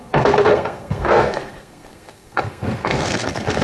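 Knocks and clatter from kitchen items and the plastic food-processor bowl being handled, followed from about two and a half seconds in by a softer, continuous crackling patter.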